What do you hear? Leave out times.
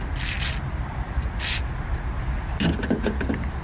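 Small handling sounds of work on a car tailgate's trim and connector.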